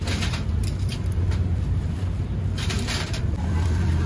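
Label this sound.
metal hooks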